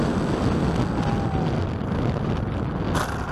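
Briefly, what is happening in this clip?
Loud wind rush and propeller noise on a camera mounted under a radio-controlled model plane in flight.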